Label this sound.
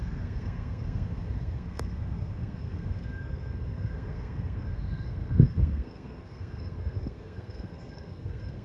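cricket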